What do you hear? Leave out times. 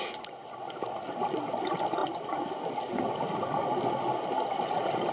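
Scuba diver breathing through a regulator underwater: steady bubbling and gurgling of exhaled air.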